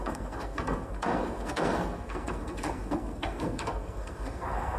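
Thin self-adhesive aluminum repair patch crinkling and clicking as gloved hands press and bend it into a rusted wheel well, with two louder crackles about one and two seconds in.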